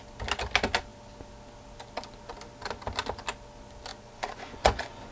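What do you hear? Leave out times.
Computer keyboard keystrokes.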